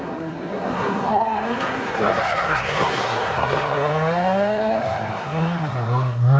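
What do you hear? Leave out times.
Nissan Silvia S15 drifting: the engine revs rise and fall over and over as the throttle is worked through the slides, with tyre squeal throughout.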